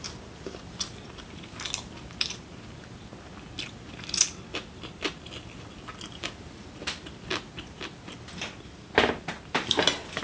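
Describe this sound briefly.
Close-miked chewing and biting of food, with crisp crunches and clicks, including bites into a crisp ten-won bread pastry.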